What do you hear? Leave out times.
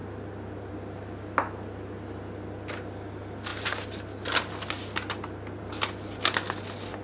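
Small objects being handled on a desk: a single sharp click.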